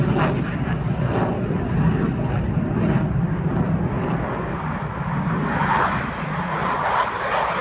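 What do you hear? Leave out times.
Loud, continuous jet engine noise from a delta-wing fighter jet flying overhead.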